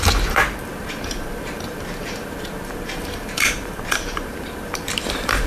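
A few sharp little clicks and taps from a steel watch case and its link bracelet being handled on the workbench, the loudest about half a second in, over a faint rustle of fingers.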